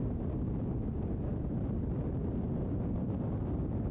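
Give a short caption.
Caterham 420R's Duratec four-cylinder engine accelerating hard.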